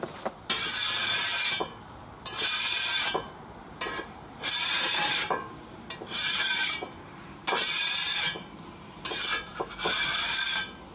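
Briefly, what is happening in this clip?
A metal scraper rasping across a steel hot plate in repeated strokes, scraping off the burnt-on remains after cooking.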